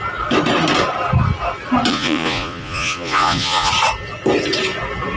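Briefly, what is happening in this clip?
Irregular clinks and knocks of vegetable chunks and a spoon against a metal cooking pot of soup as pieces are added and moved around.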